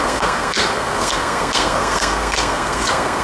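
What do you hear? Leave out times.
Playing-size tarot cards being dealt one at a time onto a cloth-covered table: a string of faint light taps and flicks.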